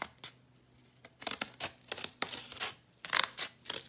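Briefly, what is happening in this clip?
Scissors cutting through thin cereal-box cardboard in a long run of short, irregular snips.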